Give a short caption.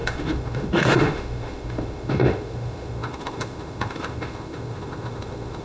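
Hedge trimmer's metal gear case and plastic engine housing knocking and scraping together as the gear case is fitted onto the engine block.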